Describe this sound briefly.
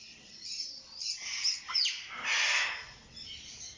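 African grey parrots calling in an aviary: a jumble of chirps, squawks and whistles, including several whistles that glide downward.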